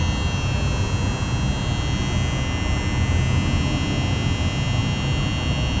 Mid-Town Belvedere, Baltimore, MD, USA - Lamp Post Buzzing
The sound of a buzzing lamp post, as well as traffic and a helicopter flying overhead. Recorded with the onboard Zoom H4n Microphones